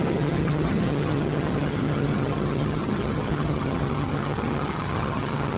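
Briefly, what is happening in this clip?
Sea waves washing onto a sandy beach, with wind rumbling on the microphone.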